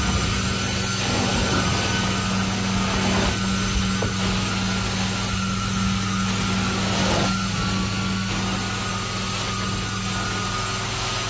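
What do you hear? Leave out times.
Carpet-cleaning extraction wand working across carpet: a steady suction hiss over a constant low hum from the extractor machine.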